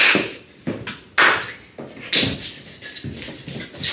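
Sneakers stomping and scuffing on a parquet wood floor during an improvised dance, in several sharp, irregular bursts about a second apart.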